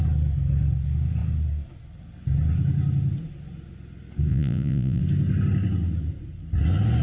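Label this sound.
van engine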